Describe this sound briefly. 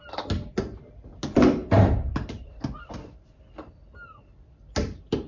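Plastic Kwik Cricket ball thrown against a wall and struck with the plastic Kwik Cricket bat.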